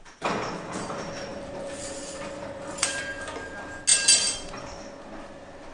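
Hard-candy-making work on a table: irregular knocks and clatter of tools and candy, with a bright metallic clink ringing about halfway through. A steady hum runs underneath.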